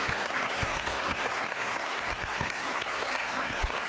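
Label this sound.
audience applause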